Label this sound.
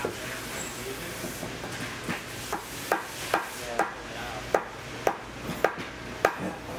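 tapping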